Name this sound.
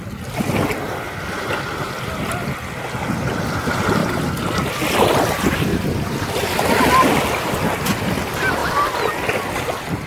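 sea waves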